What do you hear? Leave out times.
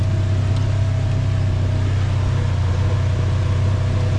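Quad (ATV) engine running steadily at trail speed.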